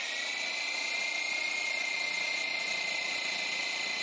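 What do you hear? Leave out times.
Parkside PSTD 800 B2 corded 800-watt jigsaw switched on and sawing through a softwood board with the pendulum action off. The motor starts suddenly.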